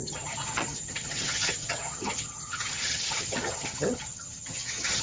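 Water splashing and dripping on a concrete floor and around a dog being bathed in its cage, with many small scattered knocks over a steady high hiss.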